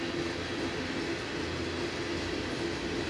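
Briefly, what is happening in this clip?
Cars of a BNSF manifest freight train (coil cars, covered hoppers, gondolas) rolling past.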